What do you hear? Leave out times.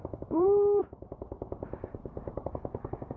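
Royal Enfield Bullet's single-cylinder exhaust thumping in a fast, even beat as the motorcycle rides at low speed.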